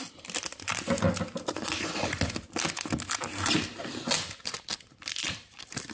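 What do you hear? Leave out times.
Yellow packing tape being torn and peeled off a cardboard box by hand, with crinkling and rustling.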